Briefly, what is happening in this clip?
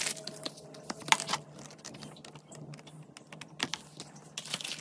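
Colored pencils and paper being handled.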